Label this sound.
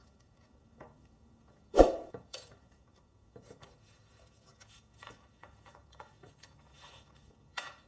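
metal parts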